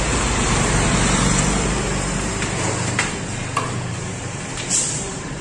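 A motor vehicle engine running at a steady low hum that fades away about halfway through, followed by a few short, sharp clicks and taps from handling the motorcycle's handlebar switch gear.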